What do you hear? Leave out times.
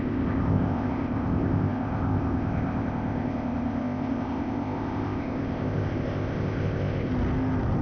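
Sprint car engines running hard in a race on a dirt oval. The loudest engine's pitch rises and falls over and over, with more engine noise underneath.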